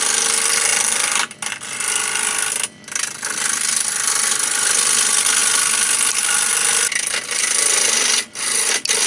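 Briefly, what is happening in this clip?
Turning tool cutting into a spinning, out-of-balance maple blank on a wood lathe: a steady rough scraping hiss of wood being roughed out, broken by several brief gaps where the tool comes off the wood.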